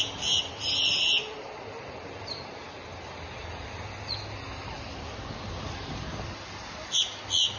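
A grackle giving runs of short, harsh, high calls: about five in quick succession at the start, the last drawn out, then another run of about six near the end. A steady low traffic rumble lies underneath.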